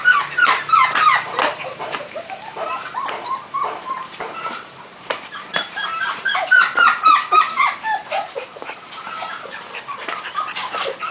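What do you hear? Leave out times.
Five-week-old golden retriever puppies whimpering and yipping in quick runs of short, high cries that fall in pitch, with a few sharp clicks between the runs.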